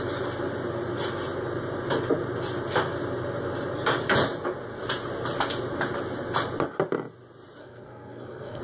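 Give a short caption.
Scattered light clicks and knocks of kitchen items being handled on a countertop over a steady background hum.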